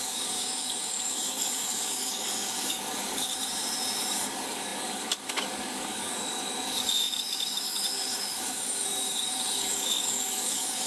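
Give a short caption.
Bandsaw running while Douglas fir blocks are fed through it freehand, the blade cutting tapered angles in the wood. The cutting noise comes and goes in several stretches over the machine's steady running sound.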